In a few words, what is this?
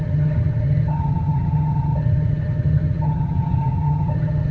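level-crossing alarm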